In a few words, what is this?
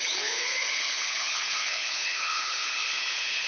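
angle grinder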